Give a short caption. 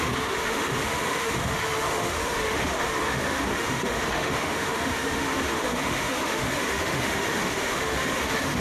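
A small steam locomotive on the move, heard from its footplate: a steady hiss and the rumble of the running gear, with a faint constant tone over it.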